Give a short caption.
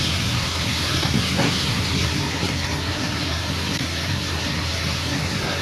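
Julienned carrot and green bell pepper sizzling steadily in a wok while being stir-fried with a spatula, with a few light knocks of the utensil against the pan.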